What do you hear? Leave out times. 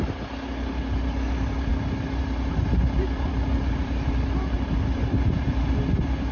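A fire engine running with a steady hum while firefighters hose water onto a burning car, with people's voices in the background.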